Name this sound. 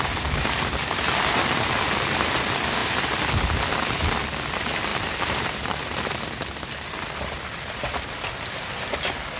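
rain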